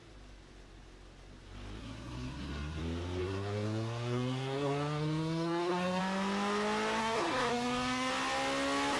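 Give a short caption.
Honda CB1300 SuperFour's inline-four engine breathing through a Delkevic X-Oval titanium exhaust on a rolling-road dyno.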